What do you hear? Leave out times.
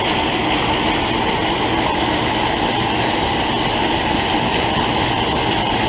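Steady splashing hiss of a pond spray fountain.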